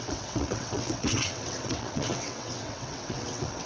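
Sticky neon slime being stretched and squished by hand, giving a few irregular sticky pops and crackles, the loudest about one and a half seconds in.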